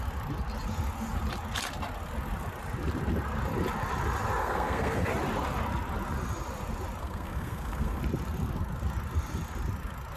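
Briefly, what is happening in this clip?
Riding noise of a Carrera Kraken bicycle heard from a handlebar-mounted phone: a steady low rumble of wind and tyres on the pavement, with a few sharp clicks and knocks.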